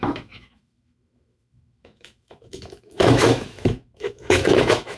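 Bubble wrap crinkling and rustling as a packed item is unwrapped by hand: a short quiet stretch, then two bursts of crackling, about three and about four and a half seconds in.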